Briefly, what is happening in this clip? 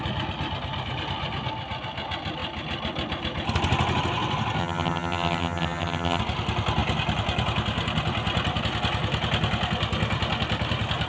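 Two-wheel power tiller's single-cylinder diesel engine running steadily with a fast, even firing beat while the machine is worked along.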